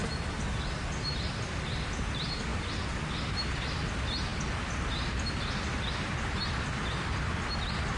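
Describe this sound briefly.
Outdoor natural ambience.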